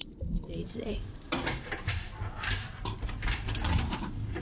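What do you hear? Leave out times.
Muffled underwater sloshing and bubbling heard through an action camera as a snorkeler swims.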